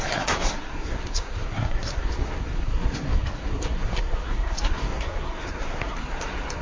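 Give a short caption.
Vehicle driving on a gravel dirt road.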